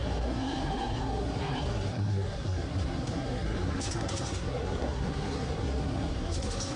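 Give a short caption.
Tram running along street track, heard from on board.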